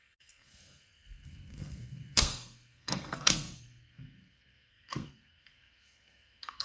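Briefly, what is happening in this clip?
Ruger M77 bolt-action rifle in .308 being handled up close: a string of sharp metallic clicks and clacks as the bolt and action are worked.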